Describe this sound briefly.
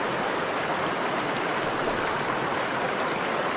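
Mountain river rushing steadily, an even, unbroken wash of flowing water.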